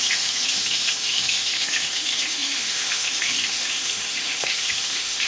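Prawns sizzling as they fry in hot mustard oil in a kadai: a dense, steady hiss with many small crackles.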